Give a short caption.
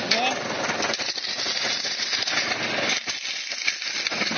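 Scrapyard grapple machine running: a steady engine-and-hydraulic noise with a lot of hiss and some rattling.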